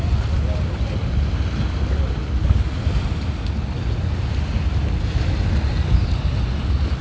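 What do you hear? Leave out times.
Wind buffeting the microphone over a steady low rumble and the wash of harbour water.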